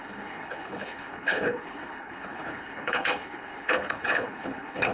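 A hand tool and a small latch clicking and clanking against the sheet-metal panels of the Fusion3 F400 3D printer as a part is fitted: about six sharp, irregularly spaced knocks, several with a brief metallic ring.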